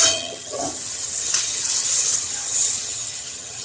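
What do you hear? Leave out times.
A spatula stirring and scraping roasted moong dal and water in a metal kadai, with repeated clinks against the pan over a faint sizzling hiss.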